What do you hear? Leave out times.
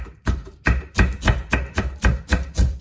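Kitchen knife cutting iceberg lettuce on a wooden chopping board.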